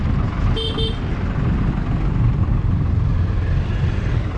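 Moving motorcycle with wind rumbling on a helmet-mounted microphone, and a short vehicle horn toot about a second in.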